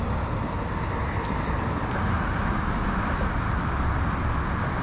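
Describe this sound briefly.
Wind buffeting the camera's microphone: a steady, loud, low rumbling noise.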